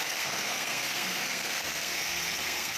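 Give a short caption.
Hot oil with its mustard-seed, lentil, red-chilli and curry-leaf tempering sizzling as a thin stream of ground rice-and-coconut batter pours into the pan; a steady hiss that slowly dies down as the batter covers the oil.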